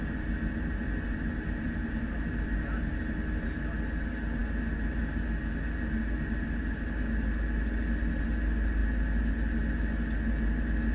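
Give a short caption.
Cessna 208B Caravan's Pratt & Whitney PT6A turboprop running at taxi power, heard inside the cockpit: a steady high turbine whine over a low propeller drone and rumble.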